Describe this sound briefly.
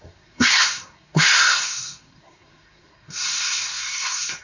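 Puffs of air blown through a drinking straw across watery black paint on paper, pushing the paint out into branch shapes. There are three blows.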